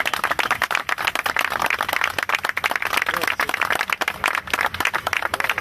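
A small group of people applauding: a dense run of hand claps from many hands at once.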